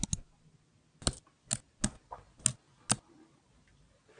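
Computer mouse clicks: a series of short, sharp clicks, a quick double click followed by about six single clicks over the next two seconds.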